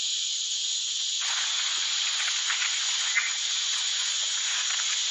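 A snake making a steady, high-pitched warning sound that fills out and reaches lower about a second in.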